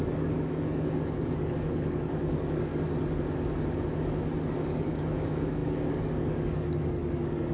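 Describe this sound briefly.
Car cruising on an asphalt road, heard from inside the cabin: steady engine hum and road rumble, the engine note drifting slightly up and down with speed.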